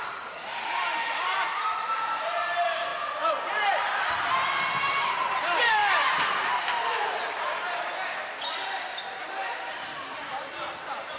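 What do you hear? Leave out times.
Basketball game in a gym: the ball bouncing on the hardwood court, sneakers squeaking, and voices of players and spectators calling out, with the echo of a large hall.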